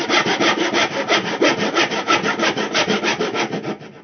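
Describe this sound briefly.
Hand saw cutting relief kerfs across the waste of a dado in a wooden board, in quick back-and-forth strokes.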